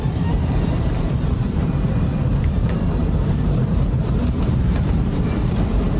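Owner-type jeep on the move, heard from inside its rear cabin: a loud, steady rumble of engine and road noise with a rushing hiss of air over it.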